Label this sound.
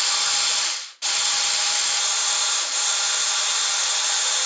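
hand blender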